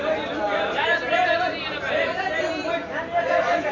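Several people talking over one another in an indistinct hubbub of chatter.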